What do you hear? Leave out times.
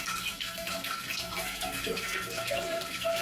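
A steady stream of liquid splashing into water, with many small bubbly plinks: a person urinating into a toilet bowl.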